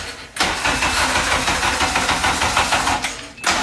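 Honda K-series four-cylinder engine on old E85 being cranked over by the starter in a cold start, an even chugging of about four to five beats a second without catching. The cranking stops briefly twice, just after the start and near the end, then resumes.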